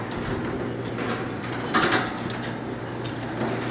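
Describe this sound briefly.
Egg grading machine running.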